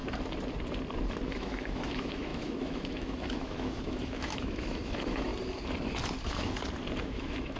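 Dartmoor Primal hardtail mountain bike riding singletrack: a steady rush of tyres and wind with a hum underneath, and frequent sharp clicks and rattles from the bike over rough ground, a cluster of louder knocks a little past halfway.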